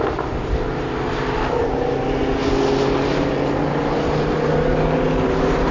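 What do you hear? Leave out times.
Ford Mustangs and other muscle cars driving past on a race circuit, their engines running one after another, with the engine pitch sliding up and down as each car goes by.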